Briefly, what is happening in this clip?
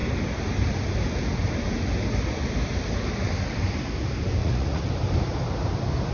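Waterfall and river water rushing in a steady roar, heaviest in the low end.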